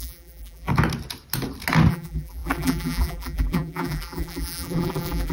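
Irregular rustling and light knocks of hands handling a rice-filled sock and tying string around it, starting about half a second in.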